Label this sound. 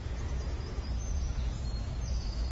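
birds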